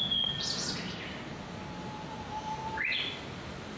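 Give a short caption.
Blue-and-white flycatcher singing. A long, clear, high whistle ends in a short buzzy note.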